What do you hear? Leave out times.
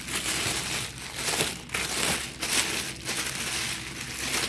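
Clear plastic wrapping crinkling and rustling continuously as plastic-wrapped metal stand parts are handled and lifted from a foam packing tray.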